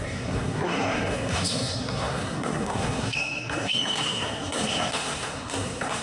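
Table tennis rally: a celluloid ping-pong ball clicking off the paddles and the table, hit after hit. A few brief high squeaks come from the players' shoes on the hall floor as they lunge, about three to five seconds in.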